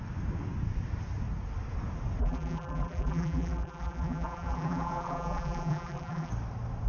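Wind rumbling on the microphone of a moving bicycle, with a car passing about halfway through, its low hum and tyre noise swelling and then fading.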